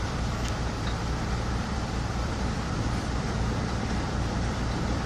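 Drilling rig machinery running steadily while spudding in a well, the drill pipe turning in the hole: a loud, even mechanical noise over a low regular throb, with one sharp click a little under a second in.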